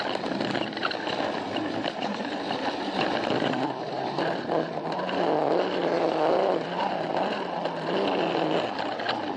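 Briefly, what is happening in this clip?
Battery-powered Plarail toy train running along plastic track.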